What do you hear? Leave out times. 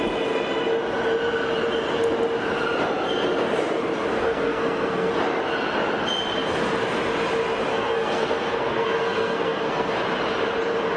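R188 subway train on the 7 line pulling away from the platform into the tunnel: a steady rumble of wheels on rail.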